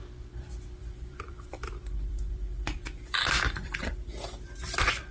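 Small plastic clicks and scraping handling noises as a battery is fitted, with a louder scrape about two thirds of the way through and another near the end.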